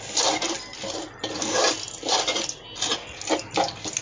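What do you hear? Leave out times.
A metal spoon stirring and mashing a wet, oily jolpai (Indian olive) mixture in a wooden mortar.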